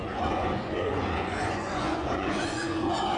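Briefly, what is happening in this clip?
Domestic pigs grunting and squealing close by.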